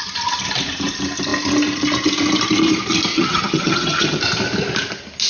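Water running into a water bottle, its pitch slowly rising as the bottle fills; the flow stops near the end.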